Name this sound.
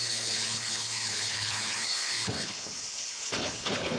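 angle grinder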